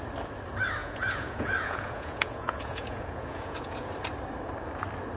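A crow cawing three times in quick succession about a second in. Over it runs a high, steady hiss that cuts off suddenly about three seconds in.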